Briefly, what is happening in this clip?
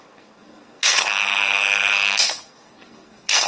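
The 24-volt AC coil of an IBM/ITR master clock relay buzzing each time it is switched on by hand with a toggle switch.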